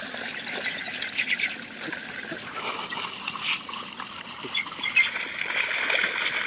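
Rural outdoor ambience beside a flooded paddy field: a steady hiss with faint trickling water and a few short, faint chirps.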